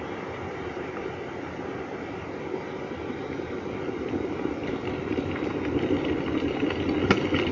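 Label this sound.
electric kettle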